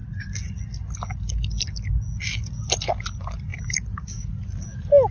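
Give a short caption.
A long-tailed macaque chewing and biting into soft, juicy yellow fruit up close: irregular wet smacks and small clicks of its mouth on the pulp, with no pauses of any length.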